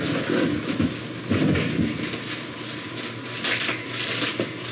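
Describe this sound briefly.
Paper food wrapper crinkling and rustling in irregular bursts as it is unwrapped and handled.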